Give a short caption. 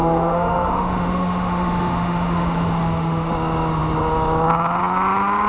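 Suzuki GSX-S750's inline-four engine running through a straight pipe with no muffler, riding through the gears. The note climbs as it revs and drops sharply at each gear change, several times.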